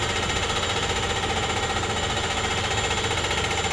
Jianshanpu Rd., Yingge Dist., New Taipei City - Construction Sound
Construction Sound
Zoom H4n XY+Rode NT4